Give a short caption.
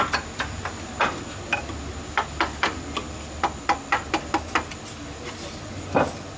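Wooden mallet tapping a wood-carving chisel into a solid wood block, paring out the carving.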